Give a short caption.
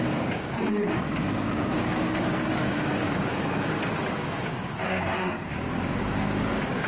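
Diesel engine of a JCB 3DX backhoe loader running under load as it pushes and levels dirt with its front bucket, its revs rising and falling again and again. A few sharp clanks from the machine stand out above the engine.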